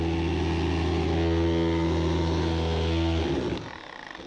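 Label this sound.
hammer drill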